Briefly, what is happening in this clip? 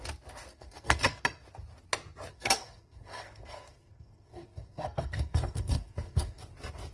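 A santoku-style kitchen knife sawing through the tough rind of a microwaved spaghetti squash: irregular rasping strokes with knocks against the plate beneath.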